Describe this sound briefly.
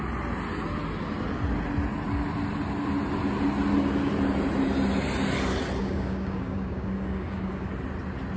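Road traffic.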